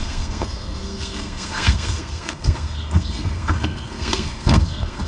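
Handling noise as a homemade foam-and-canvas windscreen sunshade is pushed and shifted against the windscreen: irregular rustles and soft knocks, the loudest knock just before the end.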